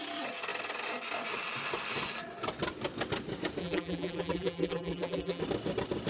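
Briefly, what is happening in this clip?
John Deere G two-cylinder tractor engine being started.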